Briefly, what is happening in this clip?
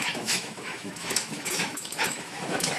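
Two terriers, a cairn terrier and a terrier mix, play-fighting.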